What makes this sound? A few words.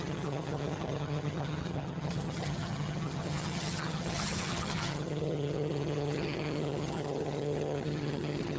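engine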